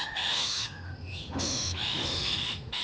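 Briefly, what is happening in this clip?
Long-tailed shrike (pentet) calls from a recorded lure track: harsh, rapid chattering in short repeated bursts, with clearer whistled phrases in the later part.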